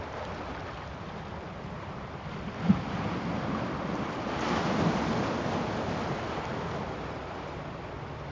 On the coast, Sound of the waves, Stream to the sea
Zoom H2n MS+XY
New Taipei City, Tamsui District, November 2016